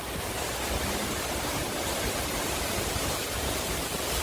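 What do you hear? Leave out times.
Waterfall splashing into its plunge pool: a steady rushing noise of falling water.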